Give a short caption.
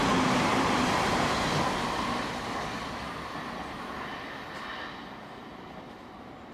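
A Hanshin rapid express electric train running through a station at speed without stopping.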